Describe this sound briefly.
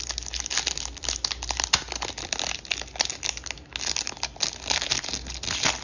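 Foil trading-card pack wrappers being torn open and crinkled in irregular bursts, with quieter stretches between.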